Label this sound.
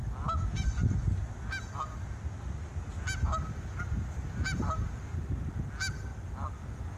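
goose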